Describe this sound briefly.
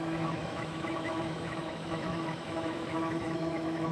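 Small desktop CNC router's spindle motor running at a steady pitch, with a steady hum and whine, while a fine engraving bit carves a 3D relief into a wooden board.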